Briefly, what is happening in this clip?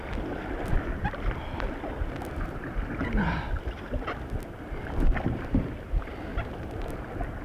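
White-water river rushing and splashing around a kayak, with water washing over the camera.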